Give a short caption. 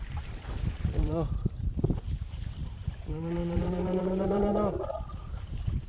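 Wind buffeting the microphone of a camera on a windsurf board at sea, a steady low rumble and flutter, with water rushing past the board.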